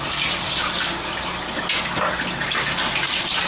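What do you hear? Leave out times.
Kitchen sink tap running while hands are washed under it, water splashing.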